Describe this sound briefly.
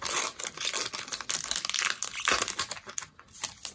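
Foil wrapper of a Pokémon trading card booster pack crinkling and tearing as it is opened by hand.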